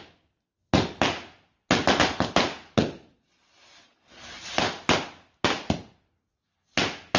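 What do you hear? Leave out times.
A 100-cracker firecracker string (ladi) going off.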